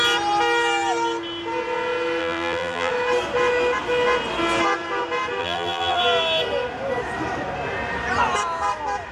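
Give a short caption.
Many car horns honking at once in celebration, in long overlapping blasts that start and stop all through, over cars driving past.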